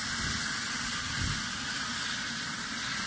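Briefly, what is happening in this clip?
Rescue helicopter's turbine engines running up on the ground: a high whine and hiss that rises in pitch and grows steadily louder.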